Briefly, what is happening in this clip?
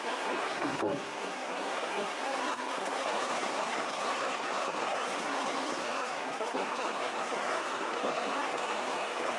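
Steady rush of river water running through riffles past a drift boat.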